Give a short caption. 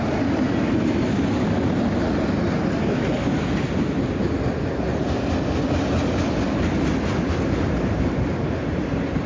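Freight train of autorack cars rolling past a grade crossing: a continuous loud rumble and clatter of steel wheels on the rails, with a steady tone held over it.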